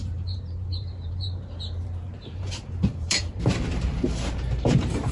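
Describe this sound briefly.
Paper-wrapped reproduction cast iron toys and plastic milk crates being handled: a series of sharp knocks and clunks.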